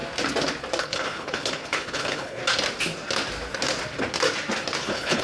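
Footsteps of several people walking on a hard corridor floor: a run of irregular sharp taps, several a second.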